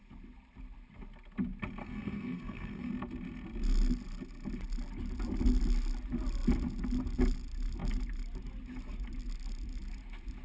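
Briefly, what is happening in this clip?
Sailing yacht under way in a stiff breeze: wind buffeting the microphone over water rushing past the hull, with a few sharp thumps.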